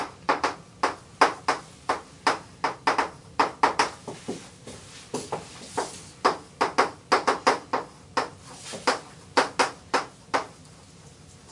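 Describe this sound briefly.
Chalk writing on a blackboard.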